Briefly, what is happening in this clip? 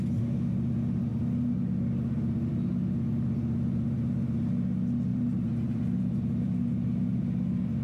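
A loud, steady low hum with several even tones runs for the first part.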